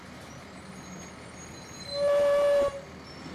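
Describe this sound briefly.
Inside a 1999 NovaBus RTS city bus, the Cummins ISC diesel engine and road noise run steadily.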